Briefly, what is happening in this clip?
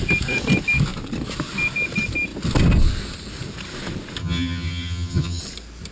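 A car's dashboard warning chime beeping in quick runs of four or five.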